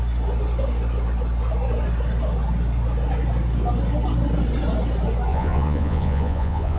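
A steady low hum with a faint haze of background noise, holding an even level throughout.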